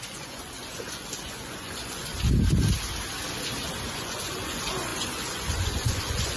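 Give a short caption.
Heavy rain falling steadily, a continuous hiss of rain on the ground.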